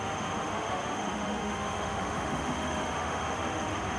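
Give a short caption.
Large diesel generator sets running in a power-plant engine hall: a loud, steady, dense drone with a fine rapid pulse underneath and a thin steady high whine on top.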